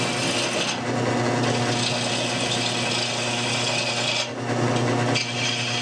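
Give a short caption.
Homemade wood lathe running with a steady motor hum while a turning tool cuts the outside of a spinning wooden bowl, giving a rough, scraping hiss. The cutting noise breaks off briefly several times as the tool is eased off and set back in.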